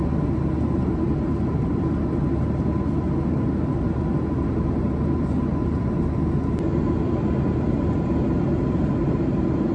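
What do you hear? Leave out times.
Cabin noise of a Boeing 737-900 in cruise, heard by a window seat: the steady, deep rush of the CFM56-7B turbofans and the airflow over the fuselage, with a thin steady whine on top.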